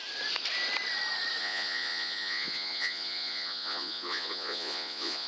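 Night-time field chorus: a steady high-pitched drone, with a thin whistling tone that wavers slightly from about a half to three and a half seconds in. A few faint low sounds come near the end.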